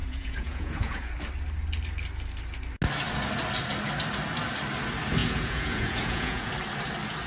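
Shower spray running steadily, starting abruptly about three seconds in after a quieter stretch with a low hum. A brief louder hiss comes near the end.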